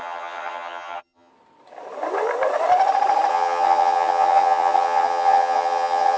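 Electric scooter's 24V 350W belt-drive motor running. After a short break it spins up, its whine rising in pitch over about a second, then runs steadily at full speed with a rattle as it drives the wheel through the belt.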